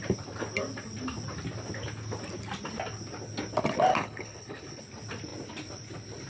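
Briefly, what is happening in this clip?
Steady high-pitched trilling of crickets. A few sharp knocks sound over it.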